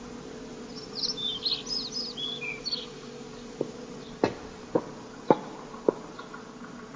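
A small bird twittering a quick run of high chirps for about two seconds, followed by five sharp footsteps on a hard floor about half a second apart, over a faint steady hum.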